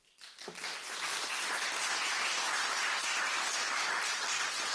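Audience applauding, starting about half a second in and quickly swelling to steady clapping.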